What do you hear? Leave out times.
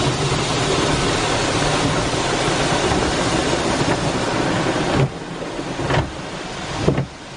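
Automatic car wash heard from inside the car.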